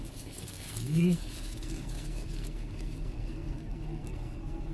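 A person's short, rising 'mm?' about half a second in, over a steady low hum inside the car's cabin.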